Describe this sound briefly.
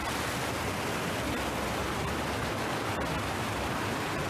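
Shallow rocky stream rushing and splashing over stones, a steady loud rush of water.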